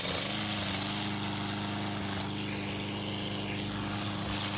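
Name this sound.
lawn mower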